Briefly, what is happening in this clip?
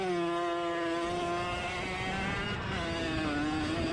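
Dirt bike engine running hard while being ridden around a motocross track.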